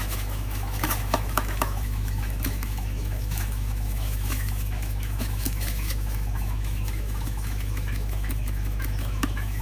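Paintbrush mixing thick paint in a plastic tub: light taps and clicks of the brush against the tub, with a few sharper clicks a second or two in, over a steady low hum.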